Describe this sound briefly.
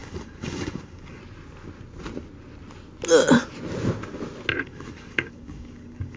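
A plastic shopping bag rustling as a hand sorts through the envelopes inside it, with scattered crinkles and knocks.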